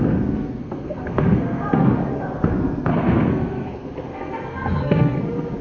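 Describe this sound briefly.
A basketball bouncing and thudding on a hardwood gym floor at irregular intervals, with players' and spectators' voices calling out around it.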